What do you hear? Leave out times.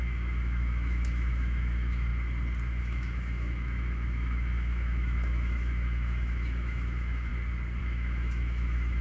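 Steady low background hum with a thin, faint high whine, unchanging throughout, with a few faint scattered ticks.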